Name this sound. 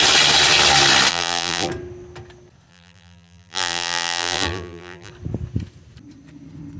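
impact wrench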